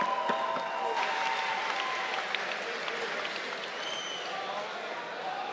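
Arena crowd applauding, a dense patter of claps with scattered voices, easing off toward the end.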